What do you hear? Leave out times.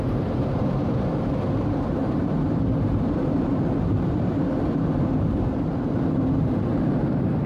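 Automatic car wash dryer blowers running, a loud steady rush of air heard from inside the car's cabin.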